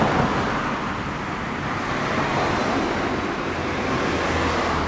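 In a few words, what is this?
motor vehicle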